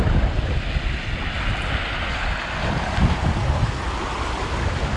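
Floodwater from a swollen creek rushing across a gravel road crossing: a steady hiss of running water, with gusts of wind buffeting the microphone.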